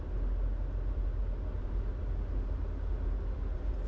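Semi-truck cruising on the highway: a steady low rumble of engine and road noise heard inside the cab.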